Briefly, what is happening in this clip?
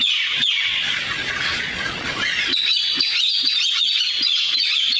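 Barred rail (tikling) calls played as a looped trapping lure: a continuous, rapid run of harsh, high notes.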